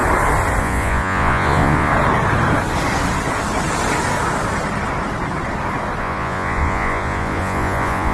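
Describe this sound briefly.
Road traffic on wet streets: a steady hiss of tyres on wet asphalt with a low rumble, swelling several times as cars pass.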